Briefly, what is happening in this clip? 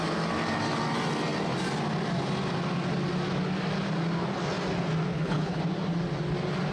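A pack of 2-litre banger racing cars running and revving together, many engine notes rising and falling over a deep rumble.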